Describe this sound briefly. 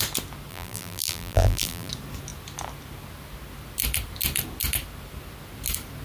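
Pentel Graphgear 1000 mechanical pencil's push-button end cap being clicked repeatedly to advance the lead, giving sharp metallic clicks in small quick groups.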